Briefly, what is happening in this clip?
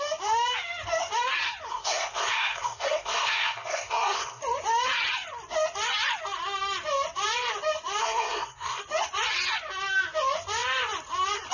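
Young infant crying.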